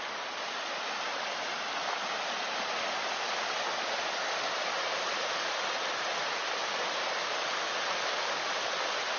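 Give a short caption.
River rapids.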